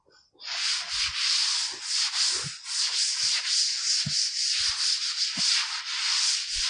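A board duster rubbing chalk off a chalkboard in quick back-and-forth strokes: a continuous scratchy hiss that starts about half a second in.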